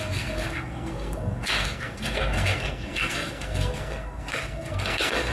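A bamboo toothbrush's brown paper box being handled and pulled open by hand: soft rustling with a few short sharp scrapes, the loudest about one and a half seconds in and another cluster near the end.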